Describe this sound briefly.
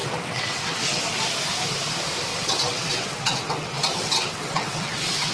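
Wok stir-frying: minced pork and chillies sizzling in a steel wok over a high gas flame, while a metal spatula scrapes and knocks against the wok in quick, irregular strokes.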